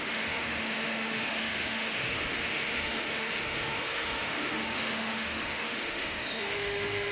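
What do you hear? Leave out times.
Steady whirring noise of industrial machinery running in a waste-paper baling plant, with a faint steady hum underneath.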